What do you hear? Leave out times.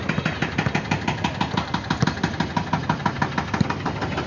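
Children's voices and calls across an outdoor football practice, over a steady, rapidly pulsing engine-like running that carries on throughout.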